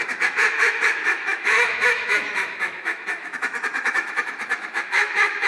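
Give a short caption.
J.J. Lares duck call blown in a live-duck contest routine, imitating a hen mallard.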